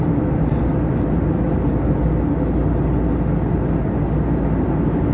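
Steady drone of an Airbus A321 cabin in cruise: engine hum and rushing airflow heard from inside the cabin, even in level with no change.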